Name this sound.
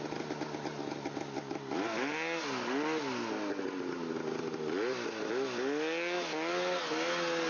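snowmobile engine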